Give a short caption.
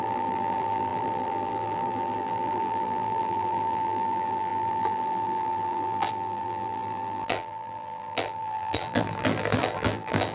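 Hammer blows strike and ring on hot steel on an anvil, spaced irregularly, over a steady machine hum.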